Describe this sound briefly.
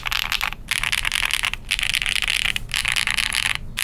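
Typing on a 60% mechanical keyboard fitted with Akko V3 Pro switches: fast runs of keystrokes.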